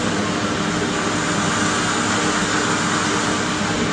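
Gas torch flame hissing steadily as it melts a lump of gold, over a steady low hum.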